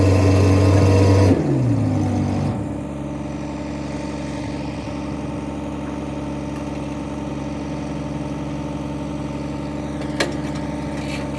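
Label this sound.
truck engine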